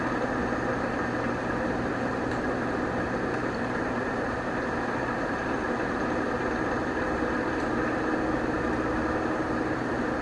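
Steady background hiss with a low, even hum underneath, unchanging throughout with no clicks or other events.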